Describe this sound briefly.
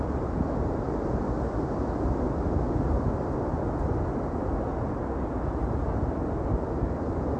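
Wind buffeting the microphone: a steady low, rushing noise with no distinct events.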